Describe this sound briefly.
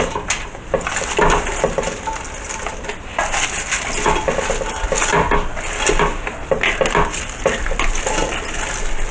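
Chopped cabbage pieces tipped from a plastic colander into a large cooking pot, falling and rustling in an irregular patter, with occasional light knocks.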